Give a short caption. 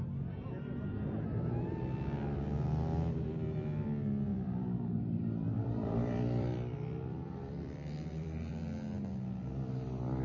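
Racing motorcycles lapping a tight circuit, their engines revving up and falling away through the gears as they pass.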